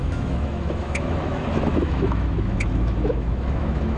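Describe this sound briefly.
Suzuki Jimny's engine running as it drives off-road.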